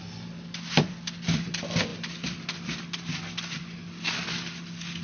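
A long knife slicing a peeled pineapple into rounds, the blade cutting through the fruit and knocking on the table in a quick, irregular series of sharp cuts starting about a second in.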